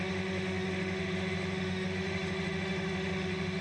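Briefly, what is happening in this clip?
A camera drone's electric motors and propellers hum steadily in flight, heard from the camera on the drone itself. The pitch stays almost level throughout.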